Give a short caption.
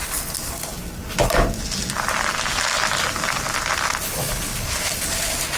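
A thin egg-and-dill pancake being turned and pressed in a nonstick frying pan.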